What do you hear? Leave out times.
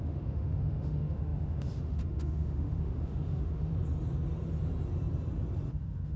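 Steady low road and engine rumble heard inside the cabin of a small car driving along the road.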